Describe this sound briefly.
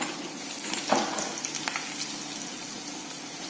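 Hot oil sizzling steadily in a wok around green chillies, ginger, cumin seed and ground spices: the tempering (tadka) stage of a curry.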